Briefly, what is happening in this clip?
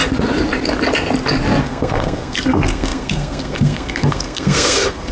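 Close-miked eating of jjajang noodles in black bean sauce: wet chewing and mouth sounds, with a few louder slurps and smacks between bites.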